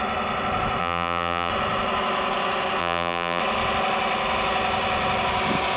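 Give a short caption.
Radio-controlled model's motor and drive running with a steady mechanical whine, growing gradually louder.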